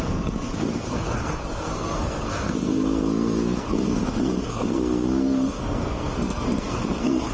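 Two-stroke dirt bike engine revving in surges under throttle, its pitch climbing twice near the middle and easing off between, over a steady low rumble.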